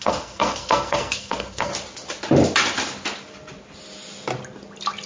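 A stiff brush scrubbing a plastered wall with a primer-and-water mix, washing off old whitewash, in quick rough strokes about three a second. The loudest stroke comes about two and a half seconds in, and the strokes stop soon after.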